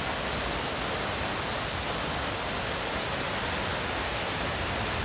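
Steady rush of water pouring down stepped rock cascades into a pond.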